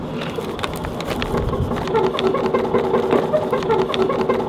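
Plastic wrapping crinkling and crackling as it is pulled off a machine by hand. A steady low pulsing tone joins in about one and a half seconds in.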